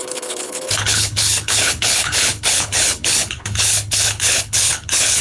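Aerosol spray paint can hissing in short, quick bursts, about three a second, starting about a second in, as a base coat is sprayed on.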